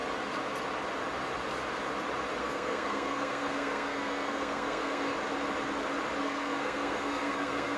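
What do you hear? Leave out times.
Steady road and engine noise inside a moving car's cabin.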